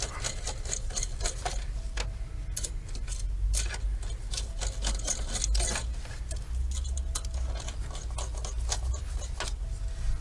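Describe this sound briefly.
Screwdriver driving the CPU cooler's mounting screws down into the motherboard bracket: irregular small metallic clicks and ticks of tool, screws and cooler throughout, over a steady low hum.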